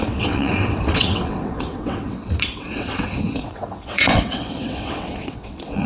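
Close-up chewing and biting of a bread-wrapped grilled meat patty (pljeskavica), with wet mouth sounds and small clicks throughout. A sharp click about four seconds in is the loudest sound.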